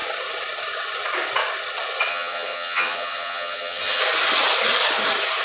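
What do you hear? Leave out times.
Mash daal (split urad lentils) frying and simmering in its oil-and-tomato masala in a pot.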